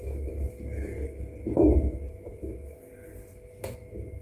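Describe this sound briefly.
Hand-turned stone grinder (aattukallu) working wet rice batter: a low rumble of the stone pestle turning in the stone mortar.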